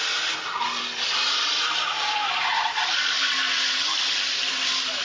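A drift car sliding sideways at high revs, its tyres screeching continuously and the engine note wavering up and down as the driver works the throttle.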